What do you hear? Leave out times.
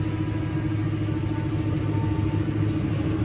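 Road traffic: a steady engine hum with a low drone that neither rises nor falls.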